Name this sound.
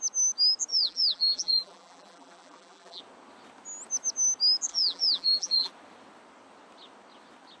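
bird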